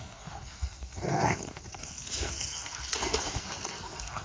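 A dog moving about on the pine-needle ground by the water, with a short noisy burst about a second in and scattered small knocks and scuffs.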